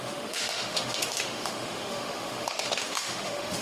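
AA batteries clicking and rattling as they are pressed one by one into the plastic battery compartment of an RC transmitter, with a number of sharp, irregular clicks.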